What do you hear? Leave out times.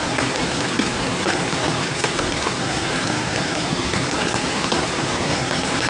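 Wood campfire crackling: scattered, irregular sharp pops and ticks over an even, steady hiss.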